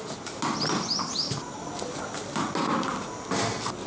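Sharp knocks of a tennis ball bouncing on concrete and meeting a cricket bat, one a little under a second in and a close pair near three seconds. A small bird chirps three times about a second in.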